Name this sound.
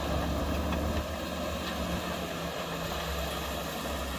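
heavy machinery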